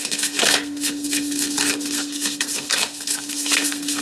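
A deck of tarot cards being shuffled by hand, a quick irregular run of card flicks and slaps. A steady low hum runs underneath.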